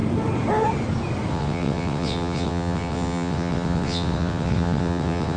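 Outdoor ambience: a steady low rumble with a few short bird chirps, several of them falling quickly in pitch, around the middle.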